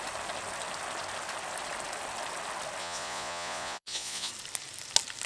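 Cubed pork belly cooking in a sauce in a frying pan, with a steady, dense sizzle. About four seconds in, it cuts to sliced sausage frying in shallow oil: a thinner sizzle with sharp, scattered pops and crackles.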